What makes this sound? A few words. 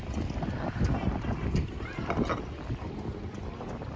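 wind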